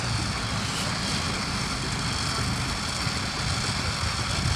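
Off-road 4x4's engine running steadily at low revs, a low hum.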